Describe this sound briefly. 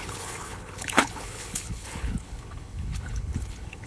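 Hands sloshing and squelching through shallow muddy water and wet grass, groping in the mud for catfish.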